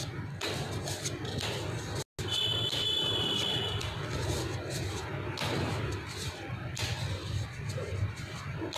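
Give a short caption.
A deck of playing cards handled and dealt out one at a time.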